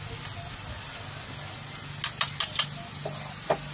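Metal kitchen tongs clicking sharply four times in quick succession about halfway in, then once more near the end, over a steady low engine-like hum.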